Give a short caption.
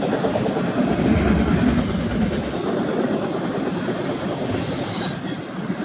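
Intermodal freight cars, double-stack container cars and trailer flatcars, rolling steadily past close by. Their steel wheels clatter over the rail joints, with a brief high wheel squeal now and then.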